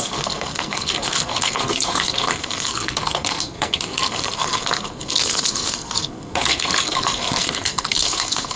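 A metal spoon stirring wet batter in a stainless steel bowl, scraping and clinking against the bowl in quick irregular strokes, with a few short pauses.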